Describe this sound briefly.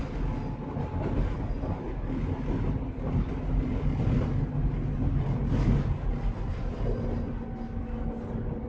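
JR 103 series 1500 subseries electric train running.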